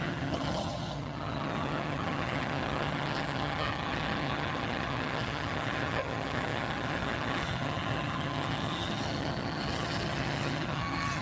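Fire department ladder truck's diesel engine running loud as the truck rolls slowly by. Its low engine note strengthens about seven seconds in.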